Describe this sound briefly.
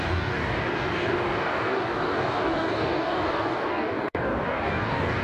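High-speed ICE trains passing at speed: a steady rushing of wheels on rail and air.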